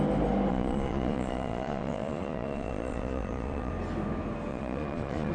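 JR 209 series electric train heard from inside its motor car while slowing, its VVVF inverter and traction motors whining in several tones that fall steadily in pitch over rail and running rumble.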